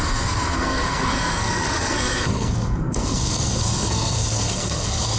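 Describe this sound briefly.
Steady low engine hum of the vehicle towing an old liquid-cooled Generac generator across a lawn on PVC pipe rollers, with light mechanical rattling.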